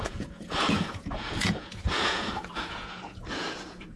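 A man breathing hard and gasping, in repeated rushes, with a few sharp knocks in the first two seconds.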